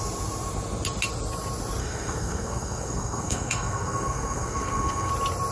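Two quick double clicks, sharp and short, about a second in and again about two and a half seconds later, over a faint steady background with a thin, steady high tone.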